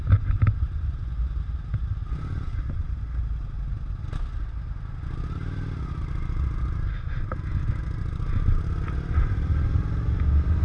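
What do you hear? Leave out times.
Motorcycle engine running with wind rumbling on the microphone as the bike rides along, with scattered clicks and rattles.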